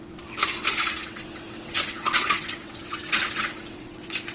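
Iced tea poured from a large glass mason jar over ice into a tall glass: liquid splashing with ice clinking against the glass, in several bursts as the jar is tipped.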